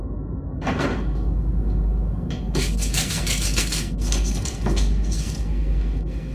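A metal lever door handle rattled and jiggled in quick clattering bursts, the longest a run of rapid rattles in the middle, ending in a loud thump. A steady low hum runs underneath.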